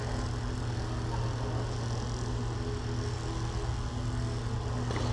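Steady low hum of a large indoor sports hall's background noise, with no play going on.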